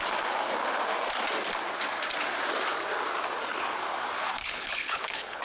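Skateboard wheels rolling on rough concrete, a steady gritty rumble, with several sharp clacks of the board, most of them in the second half.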